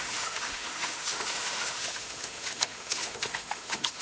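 River water splashing and trickling against the side of a boat as a landing net is swished through it and lifted out, with a run of small drips and splashes near the end.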